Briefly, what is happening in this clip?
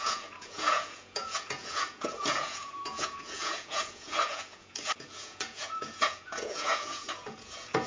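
Wooden spatula stirring and scraping a dry spice mixture around a non-stick pot, in irregular scrapes and light knocks against the pan.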